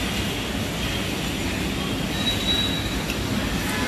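Steady low rumbling background noise with no clear events.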